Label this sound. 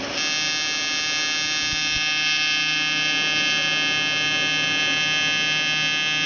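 TIG welder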